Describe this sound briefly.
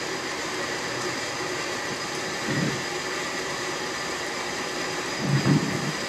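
Steady whirring drone of a running machine.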